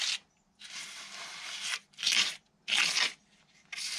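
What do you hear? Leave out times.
Small trowel spreading wet render over a wall in repeated scraping strokes. After a few scattered light scrapes, there are some long strokes.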